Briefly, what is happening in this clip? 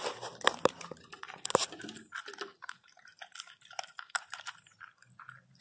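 Dogs crunching dry kibble from a bowl.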